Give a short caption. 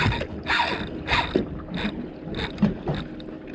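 Saltwater spinning reel cranked hard against a hooked cobia.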